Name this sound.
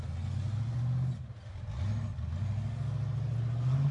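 jeep engine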